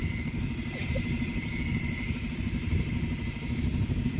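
Fishing boat's engine idling, a steady low rumble, with a faint, steady high whine over it.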